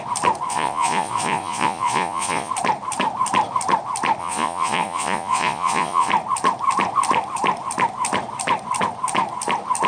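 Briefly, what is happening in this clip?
Jump rope slapping the ground in a quick, even rhythm as someone skips without a break, with a steady high-pitched whine running underneath.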